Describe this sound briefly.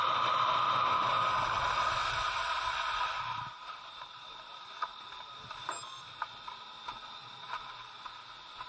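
Steady, loud scraping hiss of a rider sliding down the snow of an indoor ski slope, heard through an action camera's housing.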